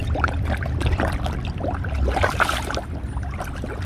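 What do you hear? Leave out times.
A crowd of koi and Amur carp feeding at the water surface: a busy, continuous patter of small splashes and gulps as the fish jostle, over a low steady rumble.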